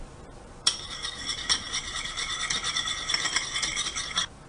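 Metal chopsticks stirring quickly in a small dipping bowl of sauce, a rapid scraping and clinking against the bowl with a faint ringing, starting about a second in and stopping shortly before the end.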